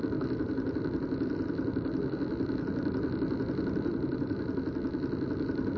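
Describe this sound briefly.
Vehicle engines idling in stopped traffic: a steady running sound with a fast, even flutter.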